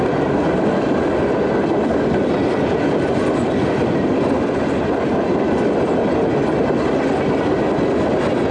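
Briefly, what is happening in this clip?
Cars of a Norfolk Southern manifest freight train rolling past, a loud steady rumble and clatter of steel wheels on the rails.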